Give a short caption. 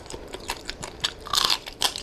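A person biting and chewing crispy deep-fried pork knuckle (crispy pata), with many sharp, irregular crunches of the crackling skin.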